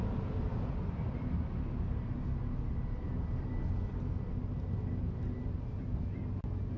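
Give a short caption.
Steady outdoor rumble heaviest in the lows, such as wind on the microphone or distant traffic, with faint thin tones above it and no distinct events.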